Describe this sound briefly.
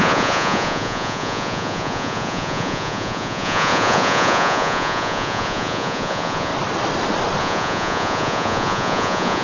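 Small ocean waves breaking and washing up a sandy beach.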